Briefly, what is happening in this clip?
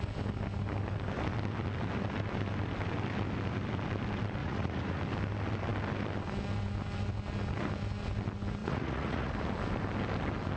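Camera drone's motors and propellers humming steadily in flight, with a low hum under a rushing haze of wind noise.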